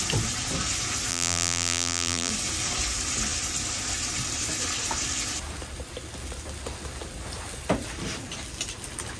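Food sizzling in a hot pan, a steady hiss that cuts off abruptly about five and a half seconds in, leaving a quieter stretch with a few light clicks and knocks.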